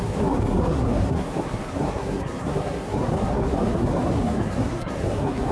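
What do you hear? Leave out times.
Wind buffeting the microphone in uneven gusts.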